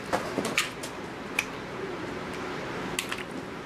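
A few light, sharp clicks and taps of small craft items being handled, over low room noise.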